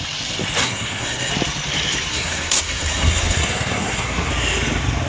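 An engine running steadily at low speed: a low, pulsing rumble, with a few light clicks and knocks over it.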